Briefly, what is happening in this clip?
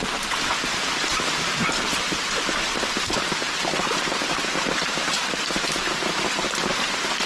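Steady rain falling, with many separate drops tapping sharply close by.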